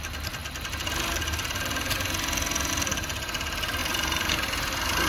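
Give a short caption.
JUKI MF-7523 three-needle coverstitch industrial sewing machine running at speed as it sews binding onto fabric.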